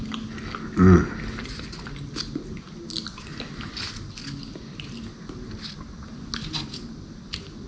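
A person chewing a mouthful of sushi close to the microphone, with many small wet mouth clicks. A short, louder low sound like a hum comes about a second in.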